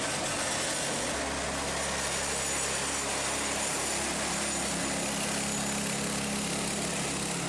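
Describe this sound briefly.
Small gasoline engine on a sewer-jetting trailer running steadily at a constant speed.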